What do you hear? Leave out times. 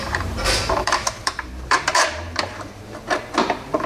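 Hand ratchet clicking in irregular runs as a 10 mm bolt under the engine is loosened, with light metallic clinks of socket and tool.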